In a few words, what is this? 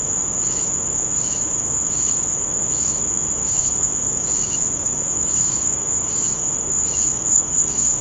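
cricket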